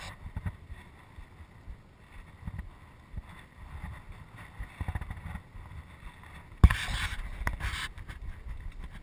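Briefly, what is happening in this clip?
Mountain bike riding down a rocky dirt singletrack, heard from a handlebar-mounted camera: tyres rolling over dirt and stones and the bike and mount rattling, with wind on the microphone.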